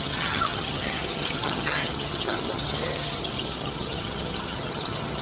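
Steak frying in butter in a nonstick pan: a steady sizzle with fine crackling, and a couple of sharper ticks in the first half.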